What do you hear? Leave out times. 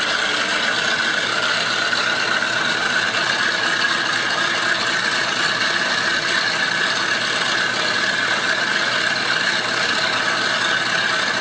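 Boeing B-29 Superfortress's four Wright R-3350 radial engines running loud and steady as the bomber taxis.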